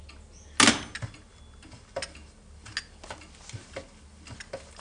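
A single sharp knock about a second in, then faint scattered clicks over a low steady hum.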